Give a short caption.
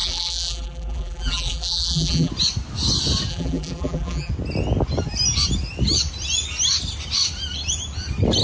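Small birds chirping and calling, many short rising and falling chirps throughout, over a steady low rumble.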